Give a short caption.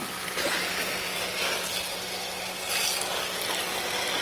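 Water running and splashing.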